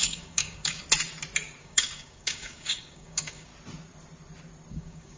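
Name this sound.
kitchen utensils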